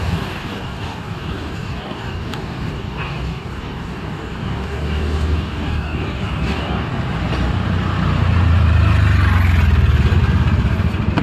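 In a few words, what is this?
road traffic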